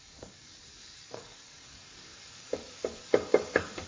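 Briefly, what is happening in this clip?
Steak and bacon sizzling on the hot plates of a Sage Smart Grill Pro electric contact grill, opened flat into barbecue mode: a steady frying hiss.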